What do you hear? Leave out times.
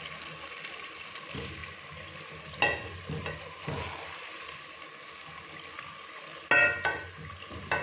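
Potato pieces in masala sizzling steadily in a stainless steel pot on a gas flame.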